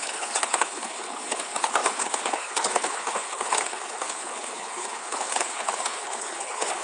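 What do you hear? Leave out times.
Miniature 1-inch-scale ride-on train running along its track: a steady rolling rattle with quick, irregular clicks of the wheels over the rails.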